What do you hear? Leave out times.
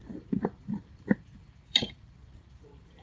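A spoon clicking and scraping against plastic and glass seasoning jars, with jar lids knocking.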